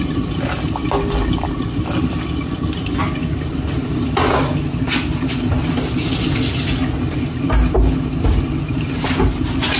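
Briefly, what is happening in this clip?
Kitchen work sounds: scattered clinks and knocks of utensils against pots and dishes, about eight in all, over a faint steady hiss.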